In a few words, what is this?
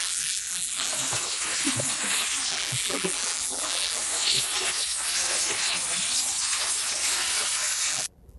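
hiss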